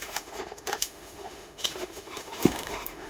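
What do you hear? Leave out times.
A plastic floodlight unit being lifted out of its cardboard packaging tray.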